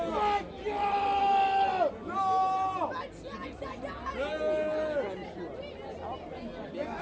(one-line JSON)
{"title": "Ottignies-Louvain-la-Neuve, Belgique - 24 Hours bikes feast", "date": "2018-10-24 21:45:00", "description": "(en) Each year in Louvain-La-Neuve city happens a festival called the 24-hours-bikes. It’s a cycling race and a parade of folk floats. But above all, this is what is called in Belgian patois a “guindaille”. Quite simply, it's a student’s celebration and really, it’s a gigantic feast. In fact, it’s the biggest drinking establishment after the beer feast in Munich. Forty thousand students meet in aim to feast on the streets of this pedestrian city. It's a gigantic orgy encompassing drunkenness, lust and debauchery. People are pissing from the balconies and at every street corner. There’s abundance of excess. During a walk in these streets gone crazy, this is the sound of the event. It’s more or less an abnormal soundscape.\n(fr) Chaque année a lieu à Louvain-La-Neuve une festivité nommée les 24 heures vélo. Il s’agit d’une course cycliste et un défilé de chars folkloriques. Mais surtout, c’est ce qu’on appelle en patois belge une guindaille. Tout simplement, c’est une festivité étudiante.", "latitude": "50.67", "longitude": "4.61", "altitude": "115", "timezone": "Europe/Brussels"}